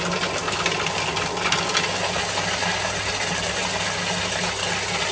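Electric food processor running steadily, its blade chopping and mixing pesto ingredients (basil, garlic, almonds, parmesan), with some clicking in the first couple of seconds.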